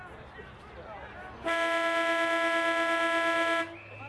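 Football ground siren sounding one long, steady blast of about two seconds, marking the end of the third quarter.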